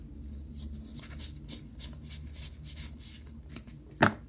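Magic: The Gathering trading cards sliding past one another as a freshly opened booster pack is flipped through by hand: a quick run of faint, soft swishes at about three a second, then a sharper tap near the end.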